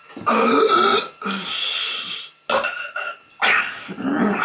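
Gross open-mouthed eating noises from a man with a mouthful of pizza: throaty gurgling vocal sounds in two bouts with slurping and smacking between them, and one sharp smack about halfway through.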